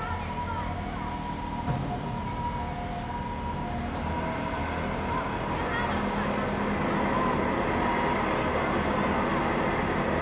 四維公園, 板橋區, New Taipei City - in the Park
In the Park, Children Playground, Sound from the construction site
Zoom H2n MS+ XY
Banqiao District, New Taipei City, Taiwan, 21 August 2015